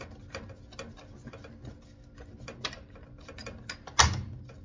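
Small irregular clicks and taps of a RedMax chainsaw's plastic top cover being worked onto the saw, with one louder knock about four seconds in.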